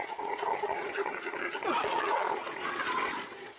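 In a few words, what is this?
wild animals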